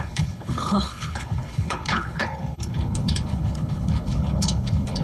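Sharp metal tool knocks and clicks at the brake caliper bracket as a just-loosened caliper bolt is worked out, four in the first two and a half seconds, then a low steady rumble.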